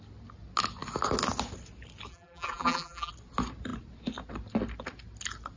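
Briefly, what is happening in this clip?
Close-miked bites and chews of a chocolate-coated marshmallow: the chocolate shell cracks and crunches between the teeth.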